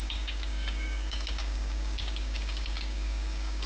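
Typing on a computer keyboard: irregular key clicks, over a steady low electrical hum.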